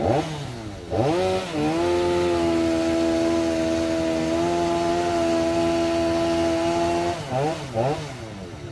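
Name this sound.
chainsaw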